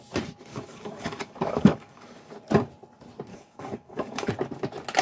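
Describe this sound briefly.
Cardboard toy box being opened and handled by hand: irregular rustles, scrapes and light taps of cardboard and plastic packaging.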